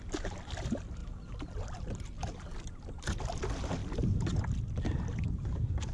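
Hooked sea bass splashing at the surface beside a plastic sit-on-top kayak and then lifted out on the line, with scattered sharp splashes and knocks over a steady low rumble of wind on the microphone.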